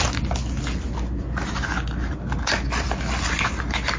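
A small cardboard box of cleansing foam being handled and opened: light rustling and scraping of the card, with scattered small clicks and one sharper click about two-thirds of the way in.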